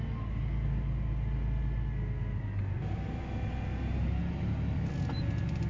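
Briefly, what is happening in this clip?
John Deere tractor engine running steadily, heard from inside the cab.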